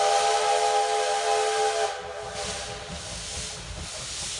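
Steam locomotive whistle blowing a loud, steady blast that cuts off about one and a half seconds in. It is followed by a steady hiss of escaping steam as the engine runs.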